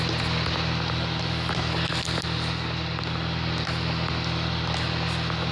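White slime squished and kneaded by hand, giving small irregular pops and clicks, with a quick cluster of them about two seconds in, over a steady low hum.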